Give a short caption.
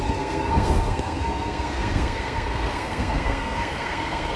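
Type R tram running on rails, heard from inside the car: a low rumble of wheels on track under a steady electric whine.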